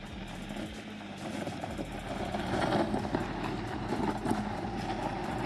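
A small hatchback car's engine running as it tows a heavy tractor tire on a rope across dry dirt and gravel. A rough scraping rush of the tire dragging over the ground builds about one and a half seconds in and stays loud.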